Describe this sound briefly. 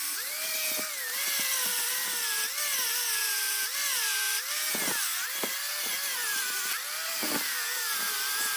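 Grinder with a 3M Cubitron abrasive disc grinding down the high spots of weld on a steel bore face, a continuous hiss of metal grinding under a motor whine whose pitch keeps dipping and rising. The weld is being taken flush so the face can be measured.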